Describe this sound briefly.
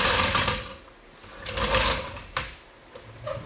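Irregular metal clanks, knocks and creaks from a hydraulic engine hoist being worked and shop tools being handled around a steel truck frame.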